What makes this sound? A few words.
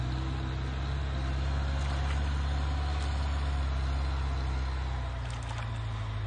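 motor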